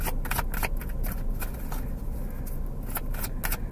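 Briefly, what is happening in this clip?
Tarot deck being shuffled by hand.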